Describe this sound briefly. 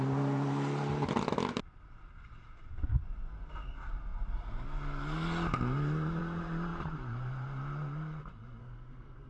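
Mitsubishi Lancer Evolution rally car's turbocharged four-cylinder engine accelerating hard on a rally stage, its pitch climbing and dropping again and again through gear changes.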